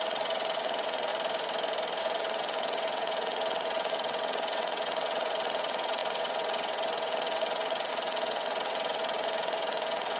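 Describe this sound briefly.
8mm film projector running with a steady mechanical whir and hiss.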